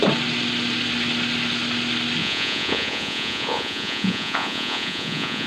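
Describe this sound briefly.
Butter melting and sizzling in a stainless-steel wok as a metal ladle stirs it, the ladle scraping and clinking against the wok.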